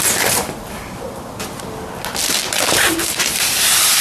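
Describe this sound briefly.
Hands rubbing and smoothing a sheet of foam padding down onto a car roof.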